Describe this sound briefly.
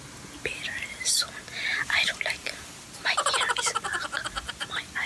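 A woman whispering, soft breathy speech in short phrases with brief pauses.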